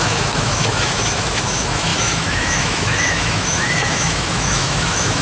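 Outdoor woodland ambience: a steady low rumble with a faint high-pitched pulse about twice a second, a single click just after the start, and a few short rising-and-falling chirps from an animal in the second half.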